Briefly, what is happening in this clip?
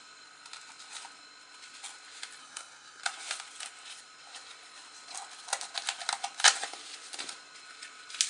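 Hands handling a black fabric storage pouch and a foldable flash reflector: scattered rustles, light clicks and scrapes of the cloth.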